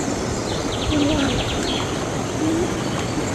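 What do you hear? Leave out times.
Forest stream running steadily over rocks while wild birds call.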